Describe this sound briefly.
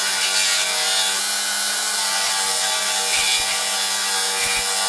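Electric bench belt sander running steadily while a wooden handle is pressed against its narrow abrasive belt and sanded to shape.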